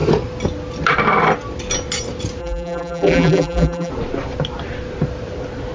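A plastic cornstarch tub being opened and scooped from: short clicks and a rattly rub as the lid comes off about a second in, then a metal measuring spoon scraping and clinking in the powder a couple of seconds later. A faint steady hum runs underneath.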